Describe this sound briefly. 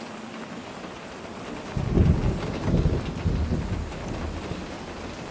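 Heavy rain falls steadily.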